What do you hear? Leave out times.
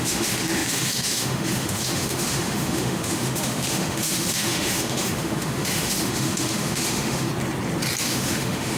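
Eucalyptus stems and leaves rustling and crackling as a bundle is handled and wrapped with twine, in short irregular crackles over a steady low hum.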